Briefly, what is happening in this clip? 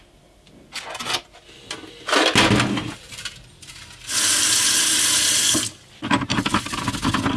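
Metal compressor parts clattering into an aluminium tray.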